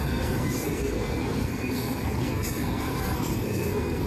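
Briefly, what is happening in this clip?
Double-stack intermodal freight train cars rolling past close by: a steady, loud rumble of steel wheels on rail, with a few sharp high clicks from the cars now and then.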